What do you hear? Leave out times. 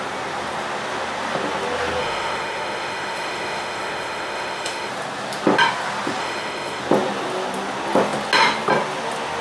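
Fingers rubbing butter over a ceramic baking dish.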